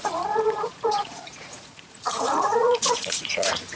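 Chicken clucking in two short bouts, one about a second long near the start and another a little past the middle.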